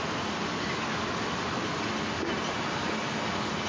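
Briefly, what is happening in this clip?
Blacksmith's forge running with a steady rushing noise of blown air and fire while a piece of steel heats in it.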